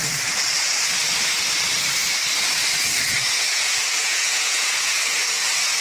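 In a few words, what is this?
hiss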